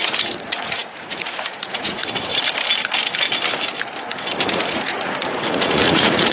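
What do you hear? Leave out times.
Electric mountain bike riding fast down a dirt trail: tyres rolling and crunching over dirt and small stones, with the bike rattling over bumps.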